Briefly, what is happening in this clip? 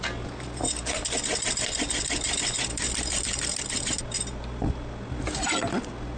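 Food-prep sounds: a chef's knife cutting through red cabbage on a plastic cutting board, and metal colanders and bowls knocking and clinking, in irregular sharp strokes.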